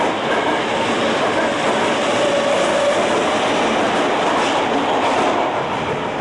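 Osaka Metro Midosuji Line subway train pulling out of the station, its wheels clattering and its cars rushing past close by. The noise fades as the last car clears near the end.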